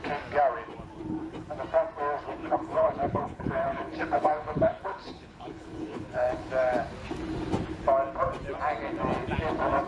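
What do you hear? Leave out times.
Voices talking over a steam traction engine running.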